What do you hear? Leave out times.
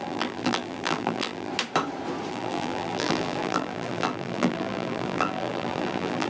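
Hand hammer striking a steel chisel held against rubber tire, cutting and shaping the tire for a tub.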